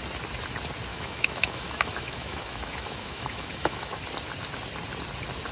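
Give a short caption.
Ajillo bubbling in hot olive oil in a skillet.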